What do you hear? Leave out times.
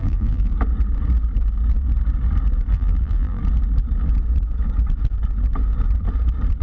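Mountain bike riding fast over a rough dirt trail: a steady low rumble of tyre and wind noise on the microphone, broken by frequent small clicks and knocks as the bike rattles over roots and rocks.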